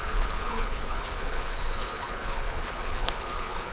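Honeybees buzzing steadily over the open top bars of a hive, a dense, many-toned hum from the colony, with a single sharp click a little past three seconds in.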